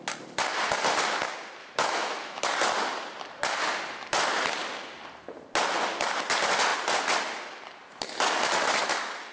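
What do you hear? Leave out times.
Fireworks and firecrackers going off one after another: sharp bangs, each trailing off in an echo.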